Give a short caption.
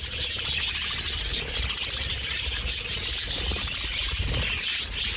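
A flock of budgerigars chattering, a dense, unbroken warble of many overlapping chirps.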